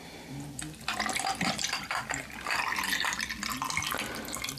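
Cold brew coffee being poured from a cafetière into a glass of ice cubes. The liquid splashes and trickles over the ice with scattered irregular clicks, starting about a second in.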